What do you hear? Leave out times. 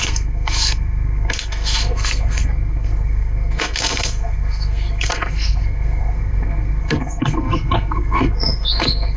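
Scattered scrapes, clicks and light knocks from a plastic fender flare being handled and worked on cardboard, over a steady low hum.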